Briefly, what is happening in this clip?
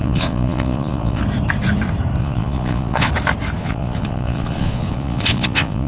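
Scattered sharp clicks and light knocks from a gloved hand and a socket ratchet working at an ignition coil and its wiring connector on the engine, over a steady low hum.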